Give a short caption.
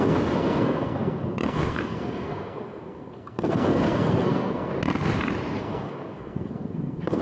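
A 30-shot, 30mm consumer firework cake (Celtic Fireworks 'Stealth Rising') firing its shots one after another.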